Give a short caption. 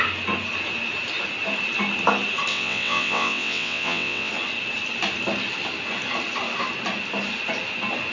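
Wooden spatula scraping and knocking against a kadai while chopped onion, garlic and ginger are stirred in hot oil: irregular clicks and scrapes, over a steady high-pitched whine.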